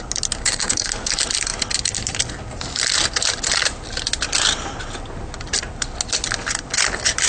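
Tape being peeled off, stretched and wrapped by hand around a wire splice: irregular clusters of short crackles and rustles.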